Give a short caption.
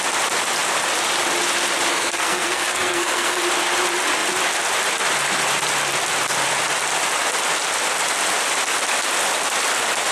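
Steady thunderstorm rain falling, with a constant hiss and many sharp ticks of single drops landing close by.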